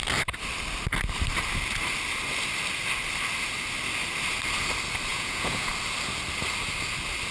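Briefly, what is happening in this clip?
The breaking whitewater of a river tidal bore rushing steadily right beside a camera at water level.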